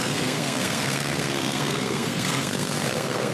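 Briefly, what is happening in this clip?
Several pit bikes racing together, their small engines buzzing and revving up and down as the riders accelerate and pass.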